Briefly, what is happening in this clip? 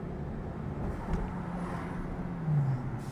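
Elevated train running on the tracks overhead.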